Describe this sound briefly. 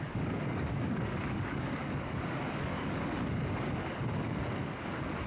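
Container freight train passing.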